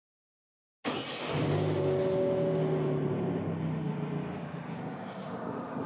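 Vauxhall Corsa's Ecotec engine starting about half a second in and settling into a steady idle, easing off slightly as it runs, on its first start after fresh oil and a refitted exhaust.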